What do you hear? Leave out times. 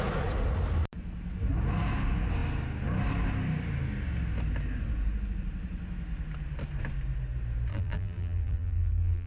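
Jaguar F-Pace SVR's supercharged 5.0-litre V8 running and revving while driven, its pitch rising and falling through the gears.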